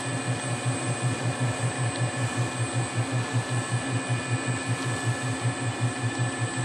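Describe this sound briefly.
Gelato batch freezer running while it extrudes gelato.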